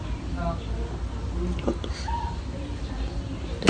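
A match struck once near the end: a short, sharp scratch that trails off briefly as it catches, over faint background voices.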